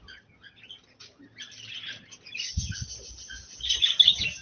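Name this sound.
budgerigar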